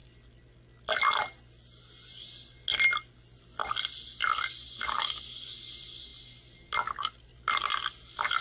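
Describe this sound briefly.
Carbonated water in a glass close to the microphone, fizzing with a crackly hiss, broken by irregular clicks and splashy bursts as it is poured.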